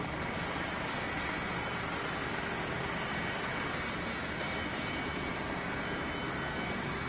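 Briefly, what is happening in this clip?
Mori Seiki SV-400 vertical machining center running with a steady mechanical hum.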